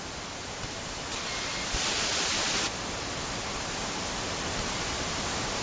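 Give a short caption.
Steady static hiss that slowly grows louder.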